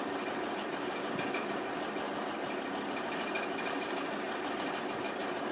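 Steady hum of an engine running, with faint short high chirps and ticks scattered through it, more of them in the second half.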